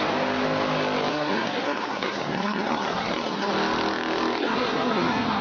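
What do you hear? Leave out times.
A 1969 Plymouth Road Runner A12's 440 six-barrel V8 and a 1968 Camaro SS396's L89 396 V8 running at full throttle as they launch and accelerate down a drag strip.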